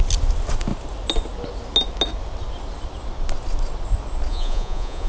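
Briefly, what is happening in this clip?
Low, gusting rumble of wind on the microphone.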